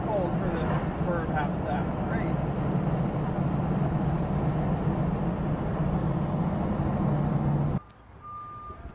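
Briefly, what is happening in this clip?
Engine and road noise inside a truck's cab while driving.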